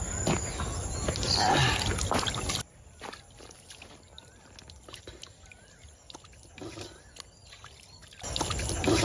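Hand dabbling and scooping water in a shallow irrigation ditch: small splashes and trickles of water.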